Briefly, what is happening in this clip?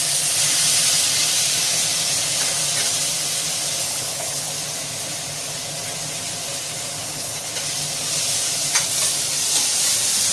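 Chopped tomatoes sizzling as they hit onions frying in hot mustard oil in a stainless-steel pan.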